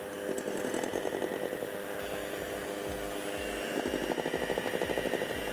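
Electric hand mixer running steadily, its beaters whipping eggs in a glass bowl as sugar is added a little at a time. A regular pulsing sets in about one and a half seconds in as the beaters work around the bowl.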